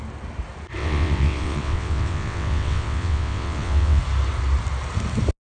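Wind buffeting the microphone in a snowstorm: a deep, gusty rumble that gets louder about a second in and cuts off suddenly near the end.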